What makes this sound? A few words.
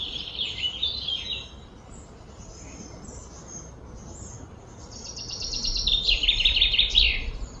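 bird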